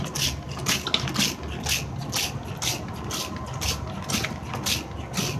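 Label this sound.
spray bottle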